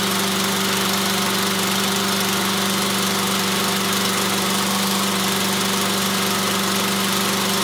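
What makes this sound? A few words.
lawn mower engine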